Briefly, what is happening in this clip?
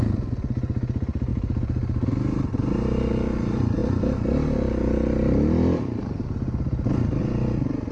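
Single-cylinder four-stroke dirt bike engine running under way, the revs rising and falling with the throttle throughout.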